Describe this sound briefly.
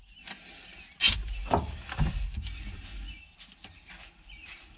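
Hands working plastic parts of a skid-steer cab's air-conditioning evaporator housing back into place: irregular clicks, taps and rustling.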